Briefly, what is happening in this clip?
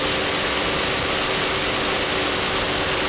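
Align T-Rex 600 radio-controlled helicopter in flight, heard from a camera mounted on it.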